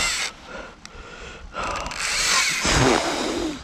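A man's heavy breathing close to the microphone, two loud breaths with the second one longer, from the strain of playing a big pike on a rod.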